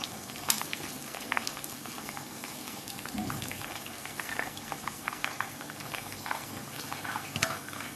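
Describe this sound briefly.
Parboiled chicken pieces frying in hot oil in a pan: a steady sizzle with frequent crackles and pops.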